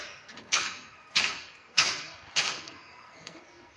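Five sharp knocks at a steady pace, about one every two-thirds of a second, each ringing briefly; they stop about three seconds in, leaving faint ticks.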